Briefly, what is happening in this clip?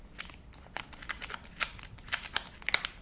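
Shiny plastic wrapper of a Magnum Double Chocolate ice cream bar crinkled between the fingers.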